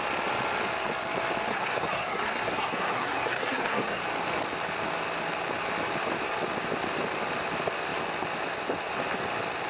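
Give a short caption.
Suzuki Burgman 650 scooter's parallel-twin engine running under way.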